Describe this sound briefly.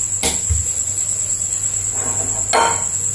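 Wooden rolling pin knocking on a wooden rolling board as puri dough is rolled out: a few light knocks.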